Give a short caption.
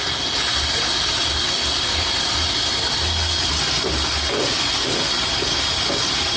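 Kitchen faucet running steadily, its stream splashing over squash pieces in a plastic colander as they are rubbed clean by hand, with a few soft knocks of the pieces shifting.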